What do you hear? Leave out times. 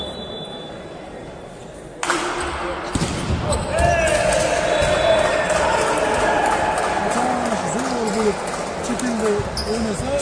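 Volleyball play in an echoing sports hall: spectators' and players' voices throughout, with ball strikes.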